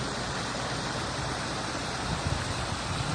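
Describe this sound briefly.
Steady rush of water splashing from a swimming pool's rock waterfall feature.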